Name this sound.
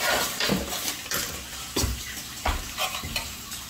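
handling noise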